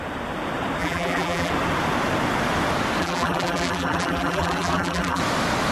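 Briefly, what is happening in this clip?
Waterfall rushing steadily, running high with water after heavy rain.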